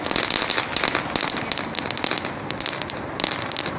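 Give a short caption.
Small ground fountain firework (Naughty Boys) crackling and sparking steadily, a dense irregular stream of sharp little pops that keeps going throughout.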